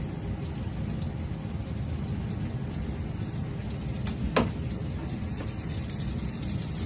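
Garlic and onion sizzling and crackling as they sauté in oil in a frying pan while being stirred with a spatula. One sharp knock about four and a half seconds in.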